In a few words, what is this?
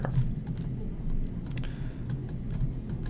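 computer keyboard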